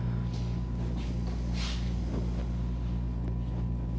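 Soft rustles and swishes of a woven wool-blend jacket being handled and taken off, over a steady low hum.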